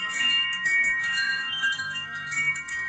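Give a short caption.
Wind chimes ringing: several chime tones sound and overlap continuously.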